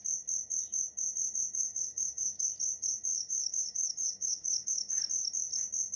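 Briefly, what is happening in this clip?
Cricket singing a continuous high-pitched trill of rapid, even pulses.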